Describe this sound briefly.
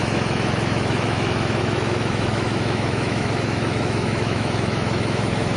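Small rice milling machine driven by a 6.5 hp engine, running steadily under load as it mills paddy into rice and bran.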